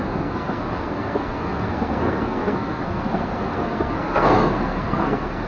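Heavy rain and wet-road noise heard from inside a moving car: a steady hiss of rain and tyres on the wet road, with a brief louder whoosh a little past the middle as spray from a passing truck hits the car.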